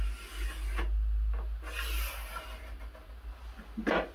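Pencil scratching lines onto an MDF board, drawn along a small spirit level, in a few soft strokes. A sharp knock about four seconds in, as the level is handled.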